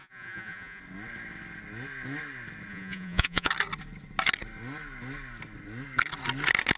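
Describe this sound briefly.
Two-stroke Ski-Doo snowmobile engine revving up and down again and again.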